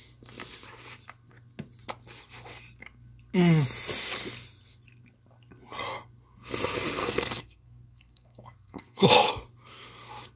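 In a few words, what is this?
mouth sounds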